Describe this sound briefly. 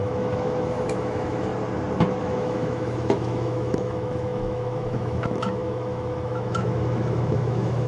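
Scattered light metal clicks and clinks from hand tools, a screwdriver and channel-lock pliers, working toilet tank bolts. They fall at irregular intervals over a steady low hum.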